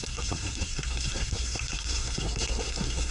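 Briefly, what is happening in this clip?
Underwater sound.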